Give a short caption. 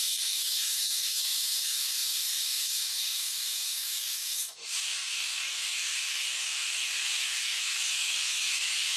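Indian pressure cooker whistle venting steam in a loud, steady hiss. It comes in two long blasts.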